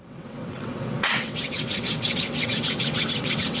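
One sharp hand clap, then hands rubbed briskly together, about seven quick scratchy strokes a second.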